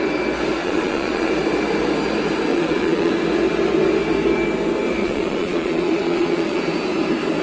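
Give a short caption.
Kirby G5 upright vacuum cleaner's motor running steadily while powering the carpet shampoo system, with only slight rises and falls in level.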